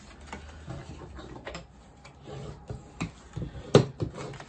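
Light clicks and taps of card stock being handled and folded on a craft mat, with a sharper tap about four seconds in.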